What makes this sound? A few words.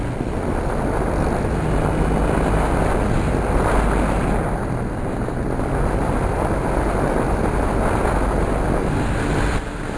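model airplane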